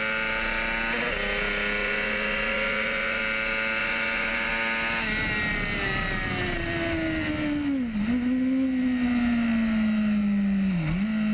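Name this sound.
motorcycle engine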